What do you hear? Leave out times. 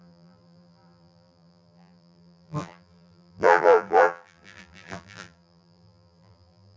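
German shepherd alarm-barking at the dark: a fast run of about eight barks.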